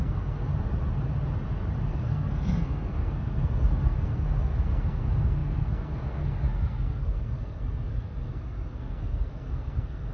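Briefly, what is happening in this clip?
Steady road noise inside a moving car.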